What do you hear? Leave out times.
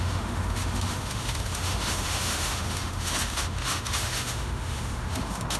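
Thin plastic bag crinkling and kale leaves rustling as handfuls of loose kale mix are stuffed into the bag, in irregular crackles over a low steady rumble.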